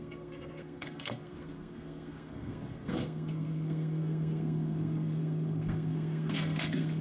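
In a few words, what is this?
microwave oven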